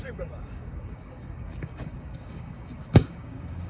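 A football struck once with a sharp, loud thud about three seconds in, over a steady low background rumble.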